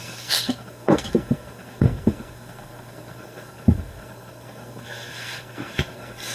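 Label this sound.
air hose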